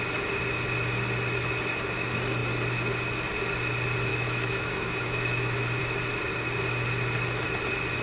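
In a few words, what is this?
hum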